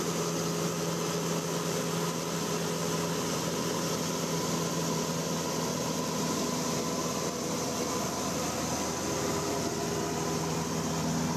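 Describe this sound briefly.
Cessna 172 Skyhawk's piston engine and propeller running steadily in cruise flight, heard on board as a loud, even drone mixed with rushing airflow.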